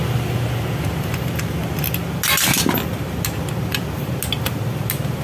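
Metal-on-metal clinking as a screwdriver and small carburettor parts are handled over a shallow metal pan: one short, loud clatter about two and a half seconds in, then a few single light clicks.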